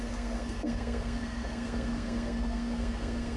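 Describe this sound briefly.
Steady low electrical hum with a few faint, short clicks and soft scuffs.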